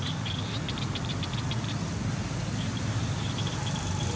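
A steady low rumble like an engine running nearby, with a rapid high ticking over it.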